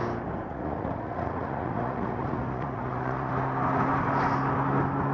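Skiing downhill on a groomed trail, heard through a helmet-mounted camera: a steady rush of wind and skis hissing on packed snow, with a low steady hum underneath.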